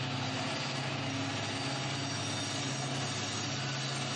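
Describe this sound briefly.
FGC class 254 diesel locomotive passing at low speed with freight wagons: a steady engine drone under the rumble of wheels on rail.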